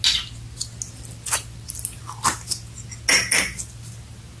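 Clear pink slime handled in the fingers and taken out of a small plastic cup: a few short squelches and clicks, the loudest pair about three seconds in.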